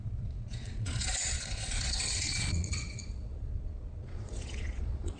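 Kitchenware being handled: a sharp clink, then about a second and a half of rattling and scraping clatter ending in a short ringing tone, with a fainter clatter a couple of seconds later.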